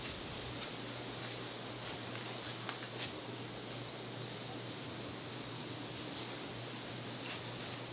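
Crickets trilling: one continuous, steady high-pitched chorus, with a few faint ticks.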